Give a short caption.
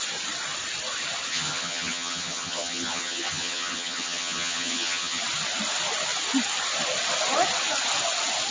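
Steady rushing of a small, fast-flowing stream, with a constant high-pitched tone above it and a few faint clicks.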